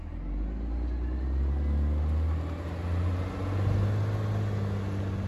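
Side-loader garbage truck's diesel engine revving up as the truck pulls away from a stop, its pitch rising as it gathers speed, after a short hiss of air at the very start.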